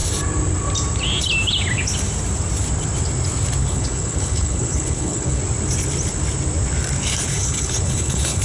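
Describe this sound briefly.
Outdoor background with a steady high-pitched insect drone and a low hum.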